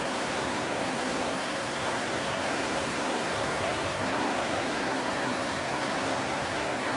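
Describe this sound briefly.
Steady rushing and churning of a river cruise ship's wake as the water boils up behind the stern, with a faint steady hum underneath.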